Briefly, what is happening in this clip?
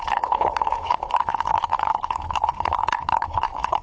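Underwater ambience over a coral reef, heard through the camera underwater.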